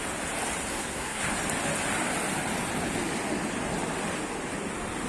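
Steady wash of sea surf, with wind buffeting the microphone.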